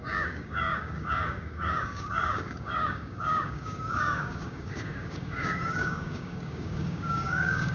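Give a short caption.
Crow cawing.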